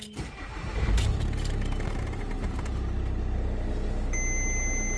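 VW Crafter's turbodiesel engine being cranked, catching about a second in and settling into a steady idle. Near the end a dashboard warning beep sounds as one steady high tone for about a second.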